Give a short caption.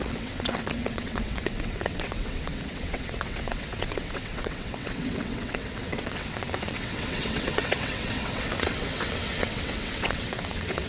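Steady rain falling on wet soil and leafy plants, with many individual drops ticking out sharply over the hiss.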